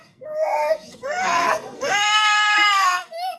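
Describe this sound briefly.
Toddler crying hard in a string of high-pitched wails.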